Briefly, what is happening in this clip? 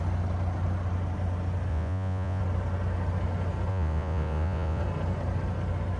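2019 HAMM DV+ 70i VS-OS tandem asphalt roller's diesel engine idling steadily, a low, even drone.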